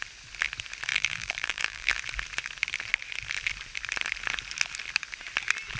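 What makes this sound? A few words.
waterfall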